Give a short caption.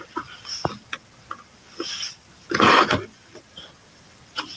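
Embroidery thread being pulled through cloth stretched in a hoop.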